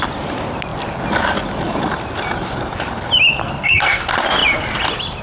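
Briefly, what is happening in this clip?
Skateboard wheels rolling on asphalt, with sharp clacks of the board.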